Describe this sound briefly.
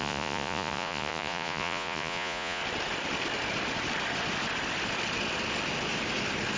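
Self-propelled chili pepper harvester running as it works along the crop rows.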